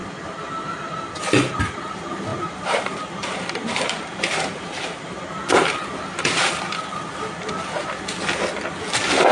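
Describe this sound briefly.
Wooden spoon stirring and tossing squares of trida pasta in a pot: soft rustling and clatter.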